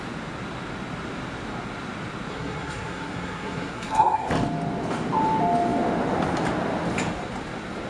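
MTR C-Train's doors and the platform screen doors opening at a station stop. After a steady hum, a click comes about four seconds in, then a falling two-note chime sounds twice as the doors slide open, with the noise growing louder for a couple of seconds.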